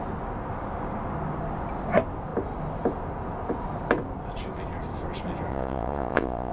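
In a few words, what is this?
exhaust silencer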